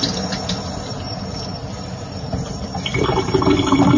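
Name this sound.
water tap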